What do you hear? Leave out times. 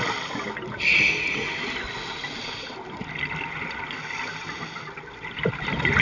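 Scuba diver breathing through a regulator underwater.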